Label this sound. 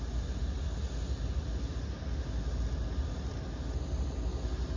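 diesel locomotive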